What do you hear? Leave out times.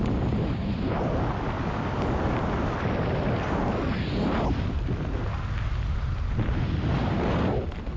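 Wind rushing over a skydiver's camera microphone during a jump.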